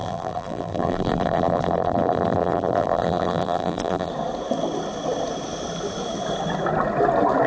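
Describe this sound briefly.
Scuba regulator breathing heard underwater.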